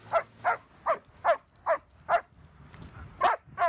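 Young female German Shepherd barking repeatedly and fast, about two to three barks a second, each bark dropping in pitch, with a brief pause about two and a half seconds in. She is barking at a decoy in protection training while straining on her leash.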